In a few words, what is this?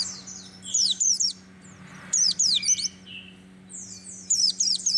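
white-eye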